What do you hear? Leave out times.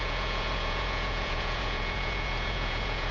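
An engine idling steadily, with a low hum and a faint high whine.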